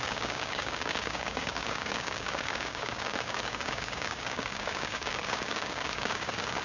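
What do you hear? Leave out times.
Heavy rain falling on a lake, a dense steady hiss of drops hitting the water.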